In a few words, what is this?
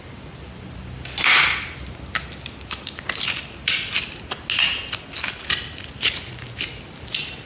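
slime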